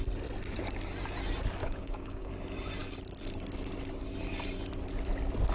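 Spinning fishing reel being cranked by hand, its mechanism giving quick, irregular runs of small clicks.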